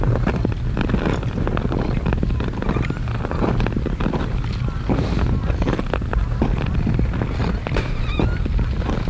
Vodní nádrž Hostivař, iceskate expedition
trip along the botič creek to the frozen dam in Hostivař
11 February 2012